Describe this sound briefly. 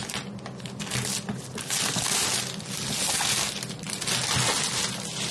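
Plastic shrink-wrap on a MacBook Pro box being torn open along its pull strip and peeled off.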